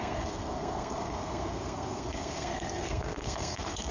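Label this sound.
footsteps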